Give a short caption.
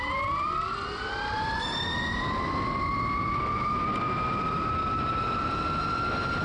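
72-volt electric dirt bike under hard acceleration.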